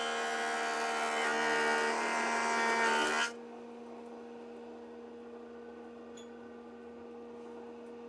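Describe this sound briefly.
Thickness planer of an old Van Looy combination woodworking machine running.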